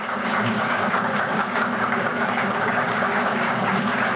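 An audience applauding steadily, many hands clapping at once, on an old lecture-hall recording.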